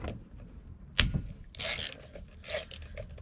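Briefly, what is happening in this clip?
Metal hand tools and fasteners clinking and knocking.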